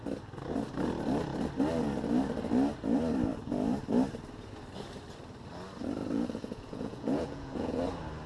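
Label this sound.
motorcycle engine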